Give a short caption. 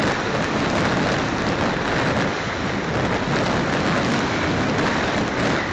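Loud, rough wind noise buffeting the microphone of a camera mounted on a Multiplex Easy Glider foam RC glider in flight.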